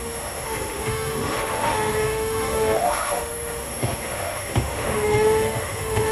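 Immersion (stick) blender running steadily in a saucepan of hot butternut squash soup, puréeing it smooth: a constant motor whine over the churning of the soup.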